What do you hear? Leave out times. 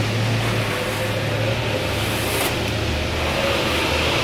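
Hair being brushed upward with a firm styling brush, giving soft rustling strokes over a steady background hiss and low hum.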